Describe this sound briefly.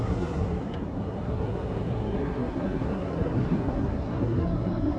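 Ocean surf breaking and washing over the rocks of a jetty, a steady rushing wash, with wind buffeting the microphone.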